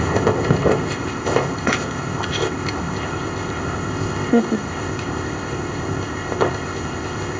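Steady hum of neonatal incubator and breathing-support equipment, with a faint constant high tone over it. A couple of soft clicks come about one and a half seconds in.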